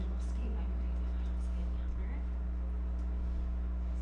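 Loud steady electrical hum in the recording, a low buzz with evenly spaced overtones, under faint, indistinct conversation.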